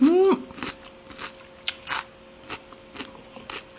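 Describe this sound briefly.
Close-up crunching and chewing of cucumber kimchi, with a few short "mm" hums of enjoyment.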